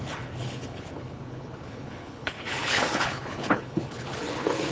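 Hands handling and sliding over the paper pages of a softcover colouring book: a sharp click about two and a half seconds in, then papery rustling and swishes, with another swish near the end.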